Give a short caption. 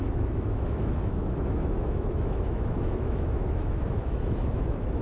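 Steady rumble and rush of a car on the move: tyre, engine and wind noise, heaviest in the deep low end.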